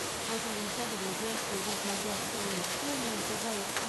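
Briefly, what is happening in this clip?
Steady rain, an even patter with no breaks, with a faint, muffled voice speaking low underneath it.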